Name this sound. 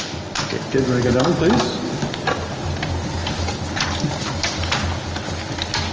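room noise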